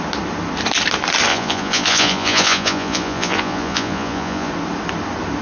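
Clear plastic packaging crinkling in the hands as the bag is turned over, a run of sharp crackles lasting about three seconds from about half a second in, then dying away.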